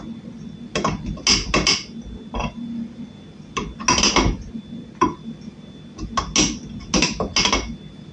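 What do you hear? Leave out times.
Metal spoon stirring a thick milky drink in a blender jug, clinking against its sides in irregular taps, some in quick runs.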